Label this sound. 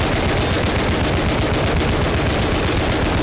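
gunfire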